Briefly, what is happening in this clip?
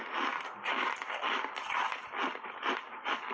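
Reshaped foam ice coated in matcha powder being chewed.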